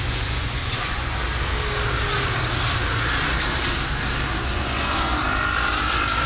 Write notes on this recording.
Site construction sound, traffic sound, Binaural recordings, Sony PCM D100+ Soundman OKM II